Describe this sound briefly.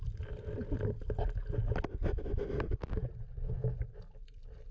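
Muffled underwater sound from an action camera held below the surface while snorkelling: water sloshing and gurgling over a low rumble.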